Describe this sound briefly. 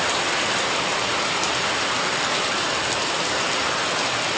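Steady rain falling on leaves, paving and a flowerpot full of standing water, an even patter throughout.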